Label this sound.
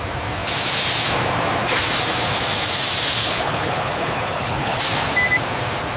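factory machinery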